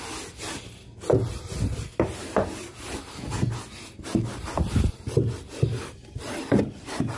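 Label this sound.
scrub brush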